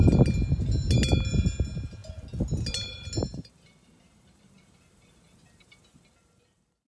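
Bells on grazing sheep clinking and ringing over a gusty rumble of wind on the microphone. The sound cuts off about three and a half seconds in, leaving only a faint trace and then silence.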